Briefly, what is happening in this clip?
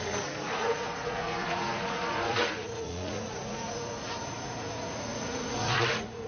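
Align T-Rex 450 DFC electric RC helicopter with a longer tail boom flying: the whine of its rotor and motor rises and falls in pitch as it manoeuvres.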